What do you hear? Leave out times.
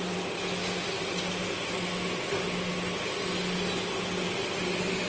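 GOGOPRESS rotary sublimation heat press running: a steady mechanical drone with a constant low hum.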